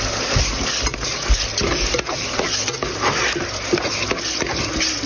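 Ground beef cooking in a pan in its own fat and juices, sizzling as a steady hiss with scattered small crackles.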